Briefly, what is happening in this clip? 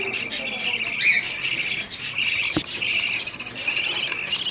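Budgerigars chattering and chirping nonstop, a dense run of quick high chirps.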